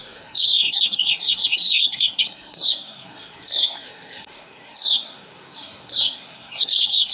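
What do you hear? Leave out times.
Lombok yellow white-eye (kecial kuning) calling.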